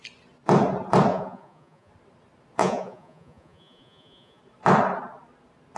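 A hand knocking and tapping on a large touchscreen display: four sharp knocks spaced one to two seconds apart, each with a short room echo, then a few lighter taps near the end.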